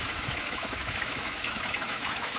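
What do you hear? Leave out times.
Water gushing from an open tap on a plastic pipe into a large aluminium basin.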